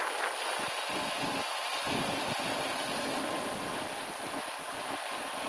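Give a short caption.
Wind rushing over the microphone, with road noise, while riding along a paved road.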